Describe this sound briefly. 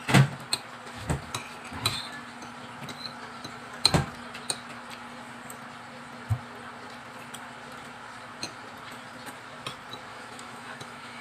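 Fork and spoon clinking and scraping on a plate while eating, in irregular clicks.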